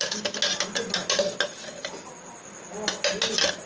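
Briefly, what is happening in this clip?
Metal spoon clinking and scraping against a ceramic plate and a blender jar in two runs of quick taps, as ground onion paste is spooned into aloe vera gel.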